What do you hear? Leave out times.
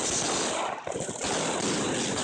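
New Year's fireworks and firecrackers going off at close range in a dense, continuous barrage of crackling and bangs.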